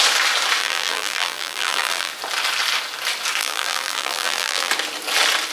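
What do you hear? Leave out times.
A small clear plastic bag of hardware parts crinkling as it is handled.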